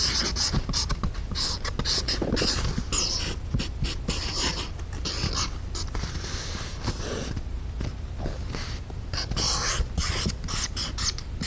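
Pen tip scratching across paper in many short, irregular strokes as letters are written by hand.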